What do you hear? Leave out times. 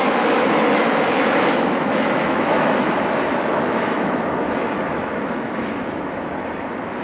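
Airbus Beluga's jet engines running in flight, a steady rushing roar with a high whine.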